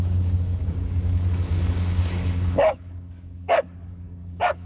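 A dog barking three short, sharp barks about a second apart, starting about three seconds in, the kind of barking a dog does at its owner to have the ball thrown. A steady low rumble fills the first part and stops abruptly as the barking begins.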